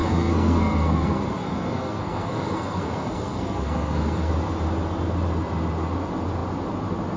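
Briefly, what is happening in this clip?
Boeing 777-300 airliner's jet engines as it rolls out on the runway after landing. The noise is louder.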